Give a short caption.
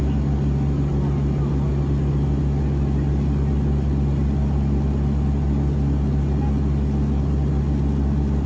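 Steady in-flight cabin drone of a Bombardier Dash 8-300 (Q300) twin turboprop's engines and propellers.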